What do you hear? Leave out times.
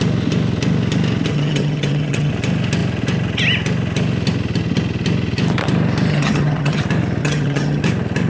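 Small motorcycle engine idling steadily.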